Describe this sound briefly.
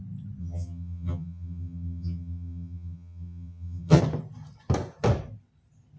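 Dull knocks of a serving utensil against a bowl while stir-fried beef and broccoli is tipped in.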